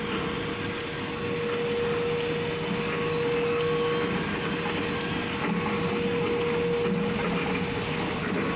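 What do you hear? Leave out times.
L-fold dispenser napkin paper machine with two-colour printing running at speed.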